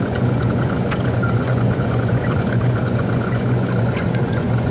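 Whiskey pouring in a steady, quiet stream from a bottle's metal speed pourer into a glass mason jar, with a couple of faint ticks.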